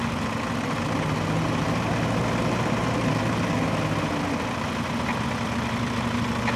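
Diesel engine of a Case 851EX backhoe loader running steadily at close range while its backhoe arm works the bucket in mud.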